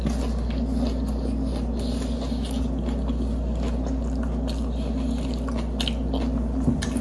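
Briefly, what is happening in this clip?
Close-miked chewing and mouth sounds of people eating sub sandwiches.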